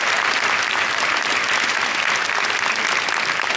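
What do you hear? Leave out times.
A large crowd applauding, many people clapping densely.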